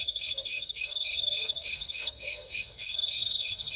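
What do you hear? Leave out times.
Night insect chorus: crickets trilling steadily.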